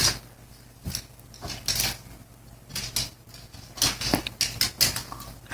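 Small dog scrabbling up against a kitchen stool toward the counter: a handful of faint, brief scuffing sounds roughly a second apart, with a longer, louder scuff near the end.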